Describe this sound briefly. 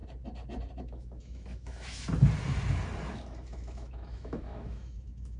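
Soft pastel sticks being handled: small scratching clicks and rubbing.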